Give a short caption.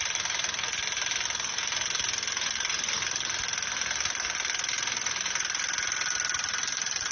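Impact wrench hammering rapidly and steadily on the leaf-spring U-bolt nuts of a truck's steer axle.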